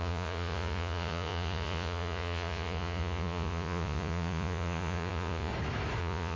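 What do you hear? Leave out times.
Loud, steady heavy road traffic: diesel trucks, including dump trucks and a cement mixer, and motorcycles passing close by, their engines making a continuous rumble.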